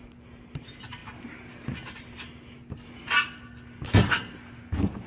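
Trampoline bouncing: light knocks and creaks from the bed and springs under a jumper, with a short squeaky sound about three and a half seconds in and louder sharp thuds a little after four seconds and again around five seconds.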